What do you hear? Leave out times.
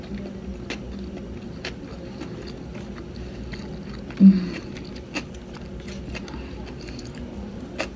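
A person chewing sushi close to the microphone, with many small wet mouth clicks, over a faint steady hum. A few louder knocks stand out.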